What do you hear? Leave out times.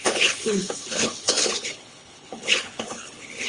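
A metal spatula scraping and knocking against a metal kadai in irregular strokes as egg and capsicum poriyal is stir-fried, with a light sizzle underneath.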